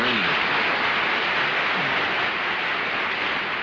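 Studio audience applauding, a dense steady clapping that eases off near the end.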